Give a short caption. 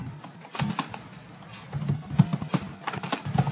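Computer keyboard being typed on: quick runs of key clicks.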